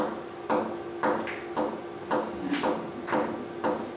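The same short, sharp tap repeated about eight times at an even, unchanging pace of about two a second, each with a brief ring. It is one sound kept invariant in both timing and character.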